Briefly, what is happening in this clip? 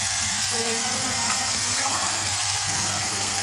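A steady, even hiss that holds level, with no clear rhythm, clatter or tone in it.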